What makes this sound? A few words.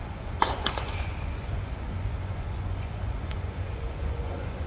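tennis ball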